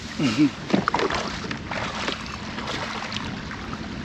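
Water and wind around a fishing kayak while a hooked bass is fought. Scattered sharp clicks and splashes come mostly in the first couple of seconds, with a short wavering vocal sound about half a second in.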